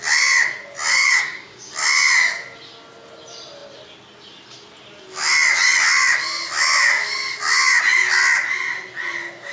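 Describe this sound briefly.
House crows cawing harshly and repeatedly: mobbing calls at a barn owl.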